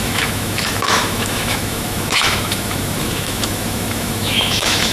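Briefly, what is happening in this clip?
Plastic retail packaging of a Crucial laptop RAM module being handled and opened.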